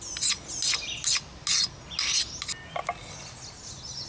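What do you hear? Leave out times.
Knife carving a wooden spoon.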